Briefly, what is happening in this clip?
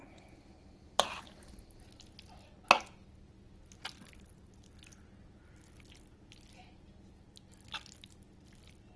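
Metal spoon stirring cooked fusilli pasta in a frying pan: soft squishing of the pasta.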